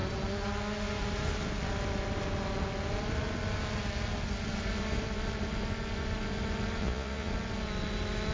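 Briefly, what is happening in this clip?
3DR Solo quadcopter's four electric motors and propellers running in flight, heard from the camera mounted on the drone itself: a loud, steady multi-toned whine over a dense rushing noise, its pitch shifting slightly now and then.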